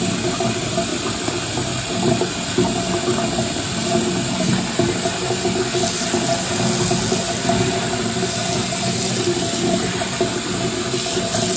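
Tap water running steadily from a sink faucet and splashing into the basin.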